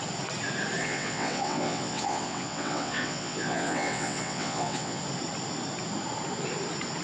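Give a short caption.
Steady high-pitched insect drone.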